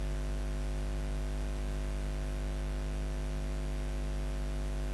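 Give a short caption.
Steady electrical hum with a stack of fixed tones over a faint even hiss, unchanging throughout.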